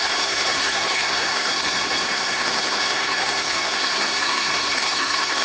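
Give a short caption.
Airless paint sprayer running with the gun triggered into a paint tin: a loud, steady spray and machine sound that starts suddenly and holds even. The paint is being recirculated through the hose and gun back into its tin.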